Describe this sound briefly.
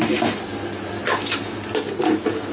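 Watermelon chunks dropped into a plastic blender jar, with scattered soft knocks and clatters over a steady low hum.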